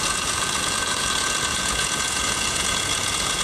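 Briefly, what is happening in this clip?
Experimental noise recording: a dense, steady wash of noise with several sustained high tones over a low rumble.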